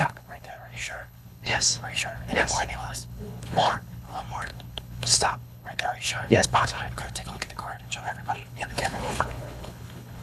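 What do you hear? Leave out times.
Several people whispering to each other, with soft clicks and taps in between and a steady low hum underneath.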